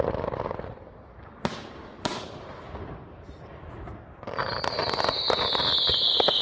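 Fireworks display: shell bursts rumbling, with two sharp bangs about one and a half seconds in. From a little past halfway, a long whistle slowly falls in pitch over dense crackling that grows louder.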